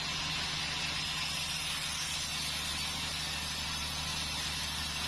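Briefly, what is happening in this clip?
Large Bandsaw 36 sawmill band saw running steadily with a low hum, sawing teak timber at times.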